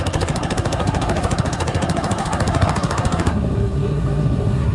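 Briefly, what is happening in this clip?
Fishing boat's diesel engine running steadily with a fast, even beat as the boat gets under way.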